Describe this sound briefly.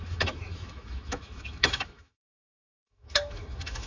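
Diagonal cutters snipping plastic zip ties on a car radiator: a few sharp snaps amid tool and handling noise over a low rumble.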